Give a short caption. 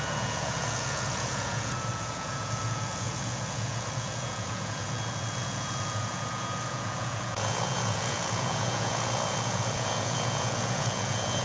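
MD 500 helicopter running close by: a steady engine and rotor noise with a high turbine whine, its tone shifting abruptly a few times.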